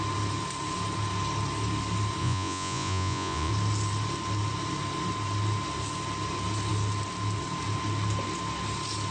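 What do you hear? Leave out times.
Thin strips of pork sizzling on a ribbed electric grill plate: a steady hiss over a steady low hum.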